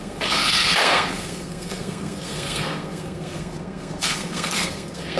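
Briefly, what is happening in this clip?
Double-sided tape and a plastic strip being handled.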